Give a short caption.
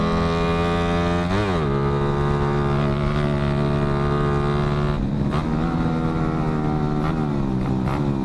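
Yamaha Jupiter Z underbone's single-cylinder four-stroke engine under way, pulling up through the revs and shifting gear.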